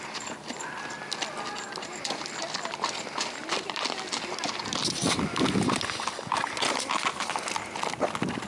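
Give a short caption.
Hoofbeats of a ridden sorrel Thoroughbred mare trotting and cantering on gravel, a quick run of sharp strikes on the stones that swells as she passes close and fades as she moves away.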